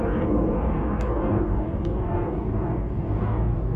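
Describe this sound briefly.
Steady low rumble of outdoor night-time background noise, with a few faint, sharp clicks scattered through it.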